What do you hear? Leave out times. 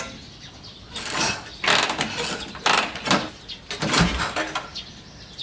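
Harley-Davidson Panhead V-twin with vintage mufflers: a few knocks and clanks from the kick-starter.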